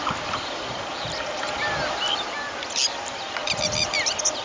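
Birds chirping, with short rising and falling calls scattered through and a busier cluster of calls about two and a half to three and a half seconds in, over a faint steady background.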